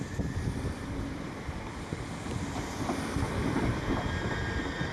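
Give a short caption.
Class 377/5 Electrostar electric multiple unit running past along the platform, a steady rumble with its wheels knocking over rail joints.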